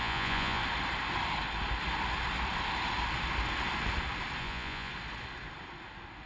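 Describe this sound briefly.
Wind rushing over a helmet-mounted action camera and a snowboard scraping over snow while riding downhill.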